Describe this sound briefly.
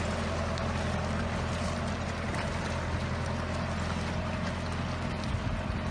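Antonio Carraro TRX 9900 compact tractor's diesel engine running steadily under load as it skids a large log through mud, a constant low hum with no revving.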